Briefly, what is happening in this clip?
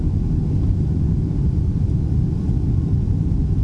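Steady low rumble inside the cabin of a Boeing 777-300ER climbing just after takeoff: its GE90-115B jet engines at climb power together with the rush of air past the fuselage.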